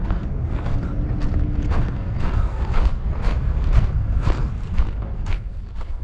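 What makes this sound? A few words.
footsteps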